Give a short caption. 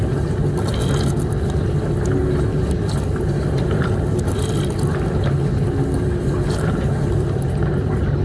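Commercial dishwasher running: a loud, steady machine hum from its pump and motor, with water spraying and splashing inside the wash tunnel.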